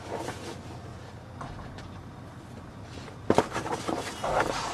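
Glossy booklet pages rustling and crackling as they are handled and a page is turned, with a sharp click and the loudest rustling in the last second and a half.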